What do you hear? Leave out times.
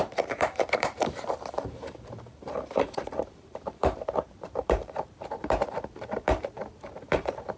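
Hot Wheels blister pack, a plastic bubble on a cardboard card, crackling and snapping as it is pried and torn open by hand.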